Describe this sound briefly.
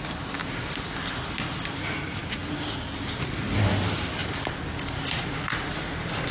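Sheet of origami paper being handled and folded by hand: faint rustling and rubbing.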